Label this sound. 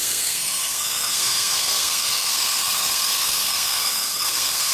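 dental drill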